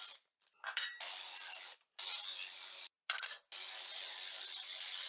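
Cordless drill with a socket extension spinning out engine oil-pan bolts. It runs in several short whirring bursts, then a longer steady run from about three and a half seconds in, with a metal clink about half a second in.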